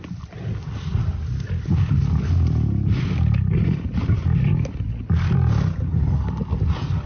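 A pride of lions growling deeply and continuously as they feed together on a fresh impala kill, with several louder surges.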